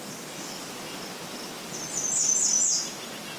forest daytime with birds and bugs 01
stood in the woods a little longer by Sharps Campground, Valentine Nebraska
birds, breeze, bugs, daytime, field-recording, forest, peaceful, stereo, wind